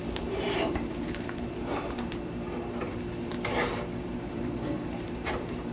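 Silicone spatula scraping and pushing folded scrambled eggs around a stainless steel frying pan: a few soft scrapes and taps over a low steady hum.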